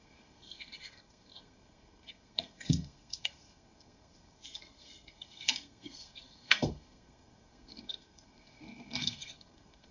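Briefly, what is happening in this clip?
Hands handling a circuit board and its ribbon-cable connectors in an opened metal equipment case.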